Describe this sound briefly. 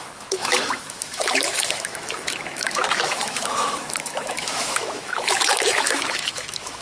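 Kayak paddle strokes: the blade dipping and pulling through calm water, with splashing and dripping from the blade.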